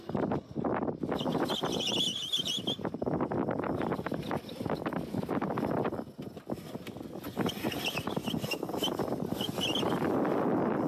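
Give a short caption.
Upgraded 72-volt Razor Crazy Cart XL drifting on concrete: tyres scrubbing in uneven surges, with a few short high chirps.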